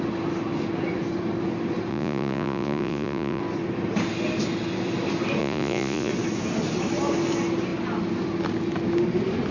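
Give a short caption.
Bus engine and cabin noise from inside a moving bus.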